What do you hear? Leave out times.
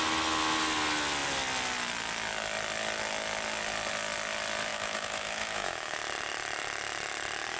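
OS FS-30 Surpass four-stroke glow engine running on its first run with a new valve spring, turning a propeller.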